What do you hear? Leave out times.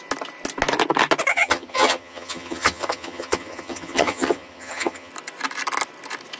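Hand tools at work on old boots being taken apart: a quick, dense jumble of clicks, taps and rattles.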